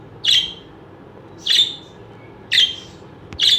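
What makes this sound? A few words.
parrot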